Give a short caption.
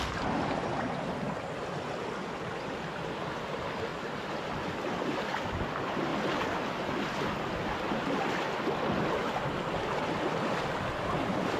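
Shallow mountain creek running over gravel and stones: a steady rush of water with a few small clicks and splashes here and there.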